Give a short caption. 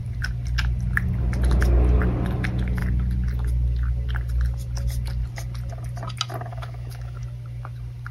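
A domestic cat eating tuna cat food from a tray, with irregular small wet clicks of chewing and licking. A steady low hum runs underneath.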